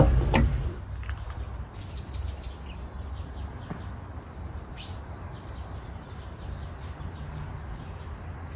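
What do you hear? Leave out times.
Small birds chirping in short high calls.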